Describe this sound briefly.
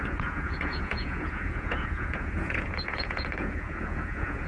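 Handling noise from a hand-held camera and fishing pole: scattered clicks and taps.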